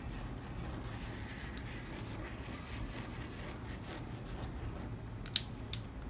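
Small handheld torch hissing steadily as its flame is passed over wet black acrylic paint to pop bubbles, with three sharp clicks near the end.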